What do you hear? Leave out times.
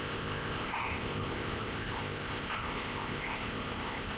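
Straw-handling machinery running with a steady hum.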